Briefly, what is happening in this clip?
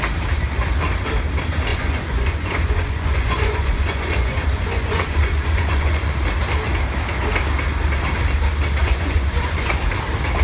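Loaded covered hopper grain cars of a freight train rolling past, wheels clicking over rail joints above a steady low rumble.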